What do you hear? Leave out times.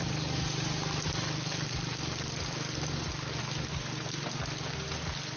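Rain falling, with scattered drips ticking over a steady hiss.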